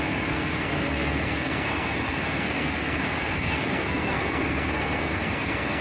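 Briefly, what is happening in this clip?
Steady running noise of a moving train heard from on board.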